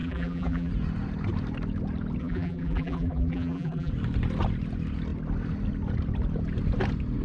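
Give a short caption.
Honda outboard motor idling steadily on a boat sitting on the water, a constant low hum under the wash of water and wind, with a few light knocks here and there.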